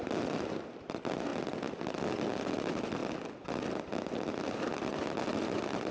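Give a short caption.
Daylight fireworks battery.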